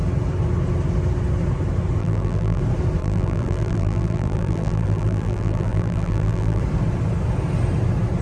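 Cab interior noise of a 1992 Toyota Hiace 4x4 cruising in fifth gear at about 50 to 55 mph: the steady drone of its 2L 2.4-litre four-cylinder diesel mixed with road and tyre noise, even and unchanging.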